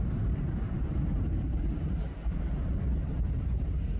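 Boeing C-17A Globemaster III's four turbofan engines at takeoff thrust as the jet climbs away: a loud, steady, deep rumble.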